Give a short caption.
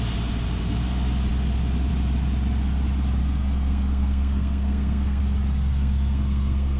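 Diesel engine of a John Deere 7710 tractor running steadily, heard from inside its cab, together with a combine unloading grain through its auger into the grain cart.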